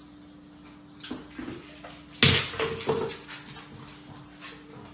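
A dog making short whimpering vocal sounds while eating from a slow-feeder bowl, with a louder, sharper sound about two and a half seconds in.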